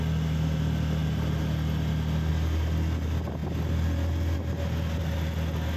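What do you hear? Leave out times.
Vehicle engine running steadily under load, heard from inside the cabin while climbing a winding mountain road, a constant low drone with road noise.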